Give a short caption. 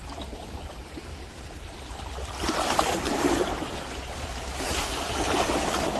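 Small sea waves washing against the rocks of a seawall, swelling louder a few times.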